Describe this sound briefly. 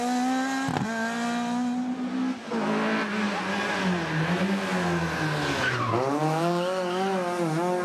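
Opel rally car engines, a Corsa S1600 among them, at full throttle, revving up and dropping pitch again and again as they shift through gears on a stage. Tyres squeal and a few sharp cracks are heard between the engine notes.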